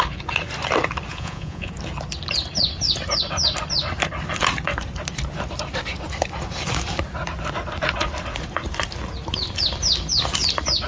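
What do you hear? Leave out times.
A dog chewing a hand-held treat, with sharp clicks of its teeth on the treat now and then.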